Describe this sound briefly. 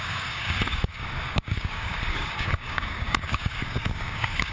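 Wind rushing over a helmet camera's microphone during flight under an open parachute canopy, gusting unevenly with a few brief dropouts.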